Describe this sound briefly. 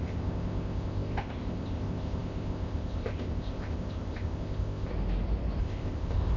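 Steady low machinery hum of a milking parlor, with scattered short clicks and knocks of milker units being fitted onto the wash cups.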